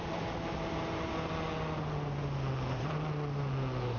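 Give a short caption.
BAC Mono's four-cylinder engine driven at speed on a track, heard onboard: its note climbs and holds, falls sharply several times, and climbs again as the car accelerates.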